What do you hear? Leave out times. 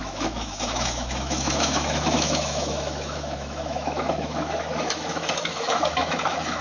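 Kubota L4508 tractor's diesel engine running under load, its pitch rising and falling a few times, while the rear rotary tiller churns soil and chops brush with a constant noisy rush.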